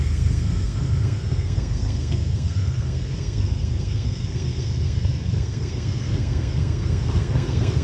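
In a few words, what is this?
train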